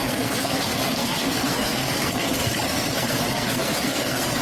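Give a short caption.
Mountain valley stream flowing steadily over rocks, a continuous rush of running water that sounds like beads rolling.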